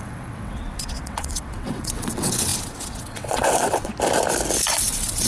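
Metal chain necklaces jingling and clinking as they are lifted and handled. Scattered clinks start about half a second in and build to a dense, louder jangle in the second half.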